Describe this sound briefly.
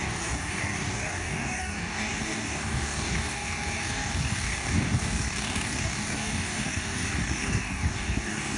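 John Deere skid steer's diesel engine running steadily while its 72-inch skid steer rotary mower cuts through tall grass.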